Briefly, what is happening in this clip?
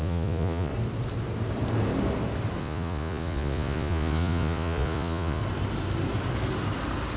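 Cicadas singing.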